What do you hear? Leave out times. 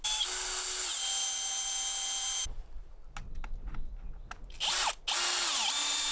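A hand pruning saw cuts through woody bush stems in quick, uneven strokes.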